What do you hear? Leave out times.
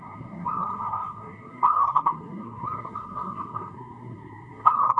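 Zebra dove (perkutut) cooing.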